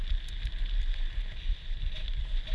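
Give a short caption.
Mountain bike rolling fast over a gravel track: steady wind rumble on the microphone, with tyre crunch and a running rattle of small clicks from the bike over the stones.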